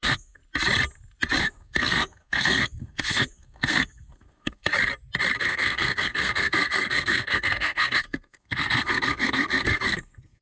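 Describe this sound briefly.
A hand file rasping along the steel edge of a machete as it is sharpened.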